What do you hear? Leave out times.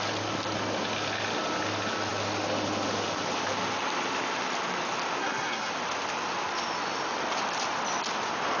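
Outdoor background noise.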